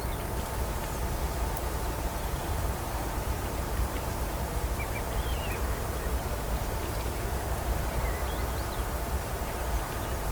at the river Warta. Noise of the city and gun shots from military practice area a few kilometers away (roland r-07)
Śrem, Poland, September 2018